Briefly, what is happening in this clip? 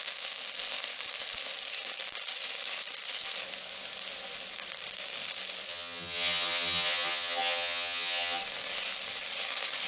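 Chopped shallots and garlic frying in hot olive oil in an enamelled cast-iron pot: after two short knocks.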